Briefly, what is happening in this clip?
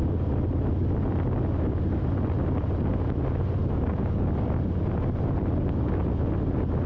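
Wind rushing over the microphone with the steady low rumble of a Harley-Davidson Road Glide's V-twin engine, cruising at an even speed.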